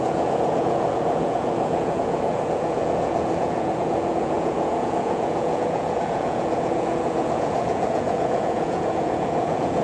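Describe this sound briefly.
Tokyu 8500 series commuter train running, heard from inside a passenger car.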